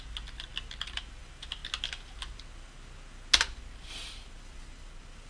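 Computer keyboard typing: a quick run of keystrokes, as a stock name is entered into a trading program's search box, then one much louder key strike about three seconds in. A brief soft hiss follows the strike.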